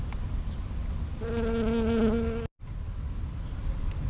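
Honeybee buzzing in flight close to the microphone: a steady hum that starts about one and a half seconds in and lasts just over a second, then cuts off abruptly. Under it is a low rumble.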